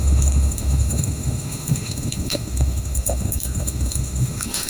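Wood campfire crackling: scattered small sharp clicks, one louder about two and a half seconds in and a few more near the end, over a faint steady high-pitched hum.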